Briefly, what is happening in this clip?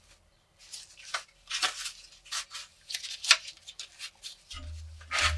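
Hand sanding of a rusty steel sickle blade with sandpaper wrapped around a wooden stick.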